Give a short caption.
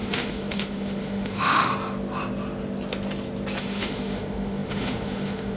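Burmese kittens playing on a tiled floor: scattered clicks and scuffs of claws and paws on the tile.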